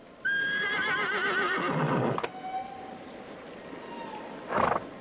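A horse whinnying: one long, quavering call that starts about half a second in and falls away after about two seconds. A short, loud, noisy burst follows near the end.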